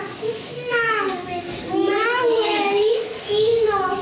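Young children's voices speaking or reciting, high-pitched.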